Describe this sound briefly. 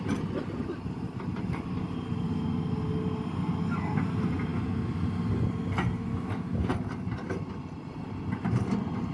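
Excavator's diesel engine running steadily under load, with a steady hydraulic whine over the drone and scattered sharp knocks.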